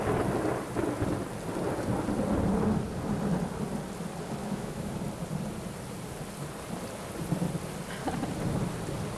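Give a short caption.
Heavy rain pouring down steadily.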